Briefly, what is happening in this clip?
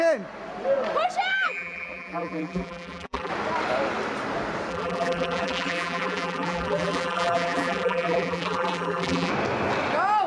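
Ice hockey game heard from rinkside: indistinct voices of players and onlookers calling out, with occasional knocks of sticks and puck against the boards.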